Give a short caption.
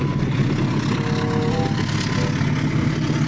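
Diesel locomotive engine running with a steady low drone as a passenger train passes.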